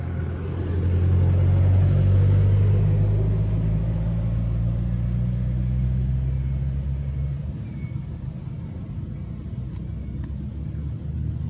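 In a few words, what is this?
vehicle engine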